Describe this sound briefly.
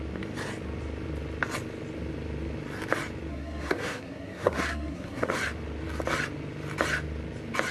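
Kitchen knife slicing a white radish (daikon) on a wooden cutting board.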